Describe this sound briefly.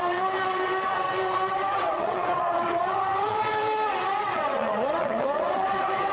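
Formula One car's high-revving V8 engine worked hard while the car spins in tyre smoke, its pitch wavering up and down.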